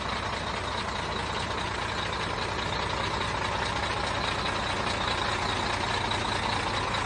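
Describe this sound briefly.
Sinotruk HOWO truck's diesel engine idling steadily.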